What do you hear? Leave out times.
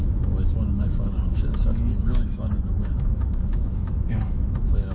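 Steady low rumble of engine and road noise heard from inside a car's cabin while driving at town speed.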